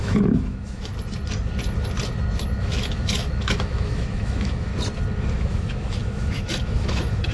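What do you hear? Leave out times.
Steel lug nuts clinking together in a gloved hand and clicking against the wheel as they are threaded by hand onto the studs of a steel spare wheel.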